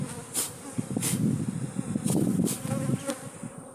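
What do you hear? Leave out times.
Honeybees buzzing densely around an opened hive, an angry, defensive colony stirred up by the frame being pulled.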